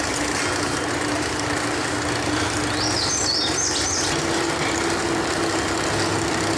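Ride noise from an e-bike rolling along a paved trail: a steady rumble of tyres and wind with a steady low hum. A few short high chirps sound about two and a half seconds in.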